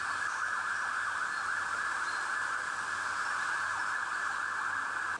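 A cicada chorus in native bush: a loud, steady, rasping buzz that cuts off suddenly near the end.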